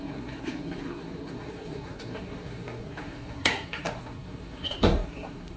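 A closet door being opened: a sharp knock about three and a half seconds in, then a heavier thump about five seconds in, over a faint steady hum.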